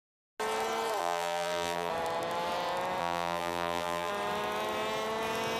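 After about a second of silence, a small mini bike engine runs steadily under load. Its pitch dips briefly, then climbs slowly and evenly as the bike gathers speed.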